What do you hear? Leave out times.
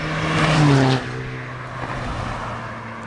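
Four-cylinder turbodiesel cars, a remapped Seat Ibiza 1.9 TDI and a stock Mercedes C220 CDI, accelerating flat out in a drag run.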